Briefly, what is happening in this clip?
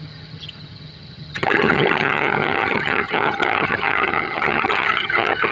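Water sloshing and splashing in a plastic basin as a hand stirs it, dissolving 16-20-0 fertilizer granules into a drench.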